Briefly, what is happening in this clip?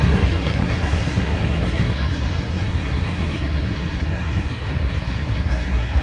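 Freight cars of a CSX mixed freight train rolling past close by, covered hoppers, tank cars and autoracks: a steady heavy rumble with the rapid clickety-clack of steel wheels on the rails.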